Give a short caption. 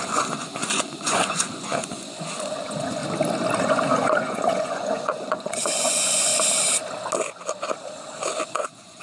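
A scuba diver breathing through a regulator underwater.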